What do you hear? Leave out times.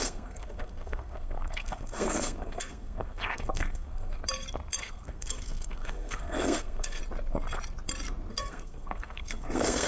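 Close-miked mouth sounds of noodles being eaten.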